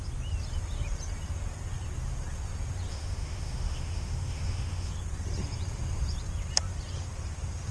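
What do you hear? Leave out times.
Wind buffeting the microphone as a steady low rumble.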